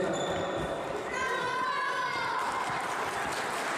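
Voices echoing in a large sports hall. A high voice calls out about one and a half seconds in, and crowd noise with clapping builds in the second half.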